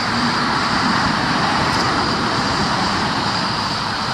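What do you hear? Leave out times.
Distant road traffic: a steady hiss that swells and fades a couple of times as vehicles pass, under a steady high-pitched tone.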